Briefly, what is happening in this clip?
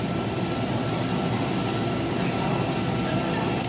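Steady rushing air noise of a tabletop barbecue grill's overhead exhaust duct drawing air, with a faint steady whine through it.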